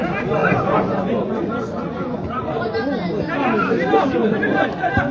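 Several voices of football spectators talking and calling out over one another. A single sharp knock just before the end, a ball being kicked.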